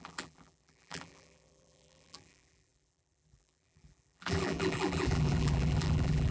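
A few light clicks, then, about four seconds in, the 2009 Polaris RZR 800 S engine is cranked by its newly replaced starter, catches within about a second and settles into a steady idle. The starter turns the engine over and it fires cleanly, the sign that the starter fault is cured.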